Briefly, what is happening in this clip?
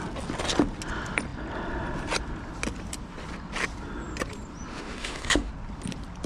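Thin rusty metal rods clinking and scraping against a neodymium fishing magnet and each other as they are pulled off by hand, in a string of irregular sharp clicks.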